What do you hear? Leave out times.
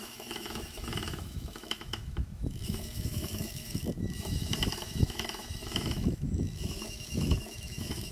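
The MY1020 24 V brushed DC motor of a DIY self-balancing unicycle.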